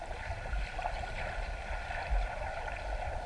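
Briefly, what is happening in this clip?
Muffled underwater sound from a submerged camera.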